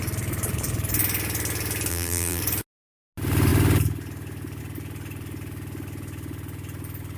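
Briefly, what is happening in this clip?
A small wooden boat's engine running steadily under way.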